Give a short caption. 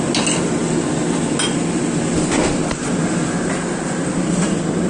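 A metal slotted spoon clinks and scrapes against a frying pan as luqaimat dough balls are stirred and lifted from hot oil. About a dozen separate clinks.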